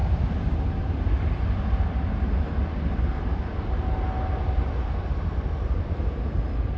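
Jet engines of a departing Thai Airways widebody airliner on its takeoff roll: a steady deep rumble with a faint whine coming and going.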